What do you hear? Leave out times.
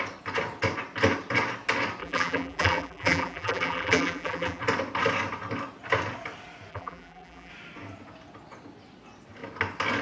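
Desk clamp of a North Bayou NB F80 monitor arm being adjusted and tightened by hand, with rapid clicking and rattling of its metal parts.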